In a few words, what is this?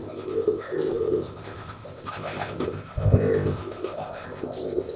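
pigeon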